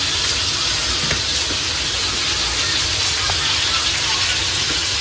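Chicken pieces frying in oil and butter in a kadhai on a gas stove: a steady sizzle.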